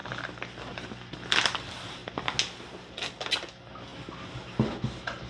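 Crinkling and rustling of a plastic bag of baking soda being handled and lifted out of a cardboard box, in a few short bursts with light knocks against the cardboard.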